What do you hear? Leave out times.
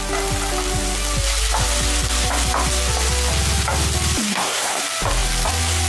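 Diced onions and chopped capsicum sizzling in butter in a nonstick frying pan, stirred with a wooden spatula that scrapes and taps against the pan.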